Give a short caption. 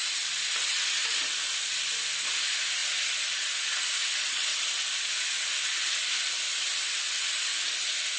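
Cubed ridge gourd and taro frying in oil and masala in a kadai, a steady sizzling hiss as a spatula stirs them.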